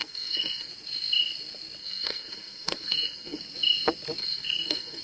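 Night insects calling: a steady high pulsing trill, with a second insect repeating a short chirp about once a second. A few sharp clicks sound through it.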